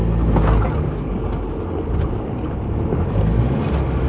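Ford Bronco's 2.3-litre turbocharged four-cylinder engine running at a low, steady drone in four-wheel-drive low as the vehicle crawls over rocks and loose dirt, heard from inside the cabin. A few faint clicks and knocks come through from the body and suspension.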